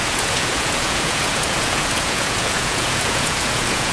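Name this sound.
rain noise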